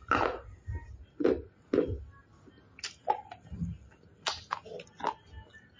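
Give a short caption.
Close-up crunching and chewing of a piece of hard edible clay.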